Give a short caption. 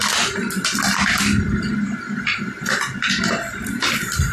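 Clear plastic blister packaging crinkling and crackling as it is pulled and peeled off a toy set's cardboard backing.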